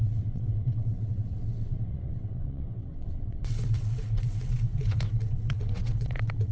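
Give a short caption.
Car driving slowly, heard from the moving car: a steady low engine and road rumble.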